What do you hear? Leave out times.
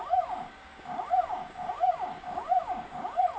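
Stepper motor driving the spindle axis of a home-built CNC router/engraver, jogged in repeated 1 mm moves.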